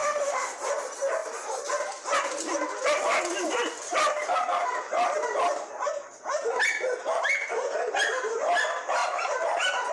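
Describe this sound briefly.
Several dogs barking over one another in a continuous din of short, overlapping barks.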